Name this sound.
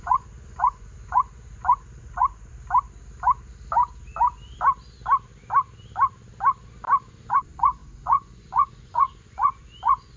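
bird call playback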